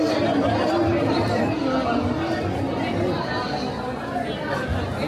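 Indistinct chatter of many passers-by talking at once in a crowded pedestrian street, with voices overlapping at a steady level.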